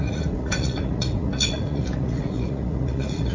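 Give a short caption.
Chopped vegetables being pushed off a plate by hand and dropping into a glass bowl: faint, scattered small taps and light clinks.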